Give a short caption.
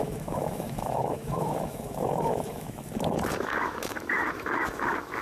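Scuba diving heard underwater through a GoPro's waterproof housing.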